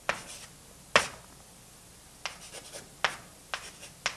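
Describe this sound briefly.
Chalk on a blackboard writing math symbols.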